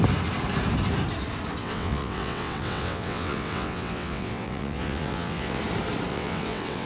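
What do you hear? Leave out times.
Norfolk Southern freight train's gondola cars rolling past, a steady clatter and rumble of wheels on the rails.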